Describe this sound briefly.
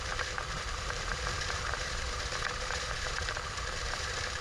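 Motorcycle riding steadily at road speed: engine drone mixed with wind and road noise on the microphone, with scattered small crackles.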